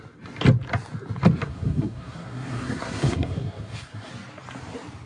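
A yacht cabin door's lever handle and magnetic latch being worked: several light clicks and knocks as the door is moved and latched, with a soft rustle of movement around the middle.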